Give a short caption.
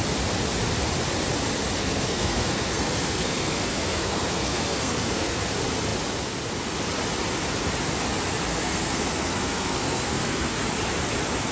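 Loud, steady rush of whitewater from the Una River's rapids and waterfall cascades.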